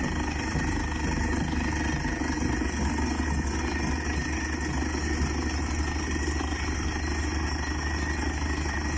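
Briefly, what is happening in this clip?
A borewell drilling rig runs steadily while it drills, its engine and air compressor sounding at an even, constant level. Compressed air blows dust and rock cuttings up out of the bore.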